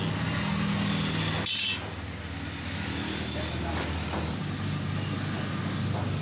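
A single ringing metallic clink about two seconds in, as a steel bar or tool strikes the clamped saw blades, over a steady low mechanical hum.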